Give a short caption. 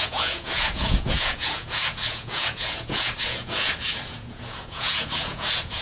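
Hand sanding of fairing filler on the boat's cabin side.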